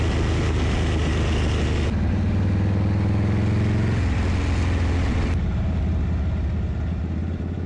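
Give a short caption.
Shovelhead V-twin motorcycle engine running under way, its note stepping up and down a few times, with wind noise over it.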